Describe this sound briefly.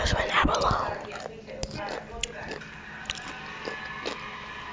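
A person chewing and biting food close to the microphone, with wet mouth noises.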